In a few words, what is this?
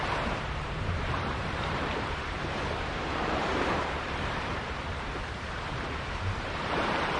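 waves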